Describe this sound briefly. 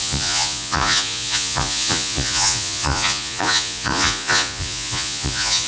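Metal spoon stirring and scraping onions and ground spices frying in a stainless steel pan.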